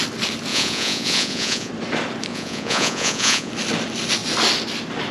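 Fingers rubbing a strip of spiny dogfish skin close to the microphone, making repeated scratchy rasping strokes. The shark's skin is rough like sandpaper.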